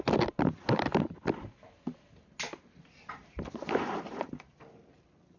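Sheets of drawing paper rustling and crackling as they are handled, with a dense run of crackles and knocks in the first second and a half and another rustle about four seconds in.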